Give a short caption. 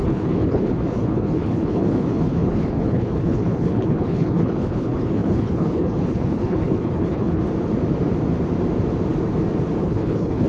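Steady jet-engine and airflow noise heard inside an airliner's passenger cabin.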